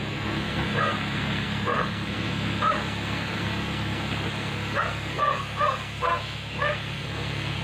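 A dog barking repeatedly in short, high yips, in irregular clusters. A steady low hum runs underneath.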